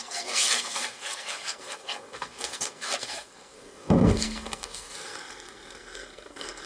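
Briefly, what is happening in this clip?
Hard plastic 3D-printed mold pieces being handled on a workbench: scraping and rubbing as they are slid and pressed into place.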